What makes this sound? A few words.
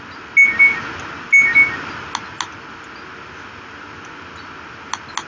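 computer mouse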